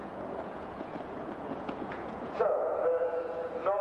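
Even outdoor background hiss with a few faint clicks, then a man's voice starts about two and a half seconds in and is clearly louder.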